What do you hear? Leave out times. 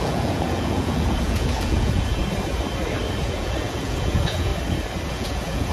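Outdoor city street ambience: a steady low rumble of traffic and street noise.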